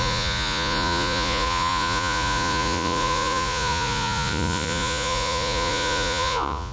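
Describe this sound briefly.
Pneumatic (air-powered) sander running with a steady whine and air hiss, its pitch dipping a few times.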